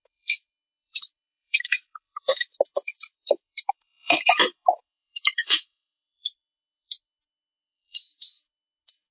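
Scattered clicks, rustles and light knocks from gloved hands handling wire connectors, sliding a battery pack into a steel box and setting a power inverter on a wooden table, with a few heavier knocks around the middle.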